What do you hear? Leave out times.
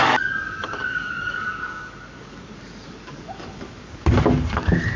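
Table tennis rallies: a celluloid-type ball clicking back and forth off bats and table in quick runs.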